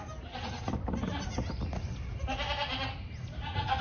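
A group of young goat kids bleating, several calls overlapping one after another.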